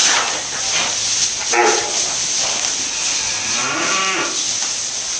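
Calves mooing: one short, loud moo about two seconds in, then a longer, fainter moo around four seconds.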